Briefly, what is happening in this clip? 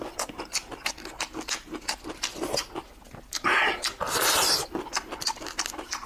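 Close-miked eating sounds.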